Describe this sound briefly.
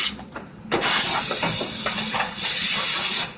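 Pressurised hissing in two long blasts.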